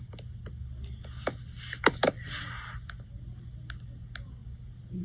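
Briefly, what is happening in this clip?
Scattered light clicks and taps with a brief rustle.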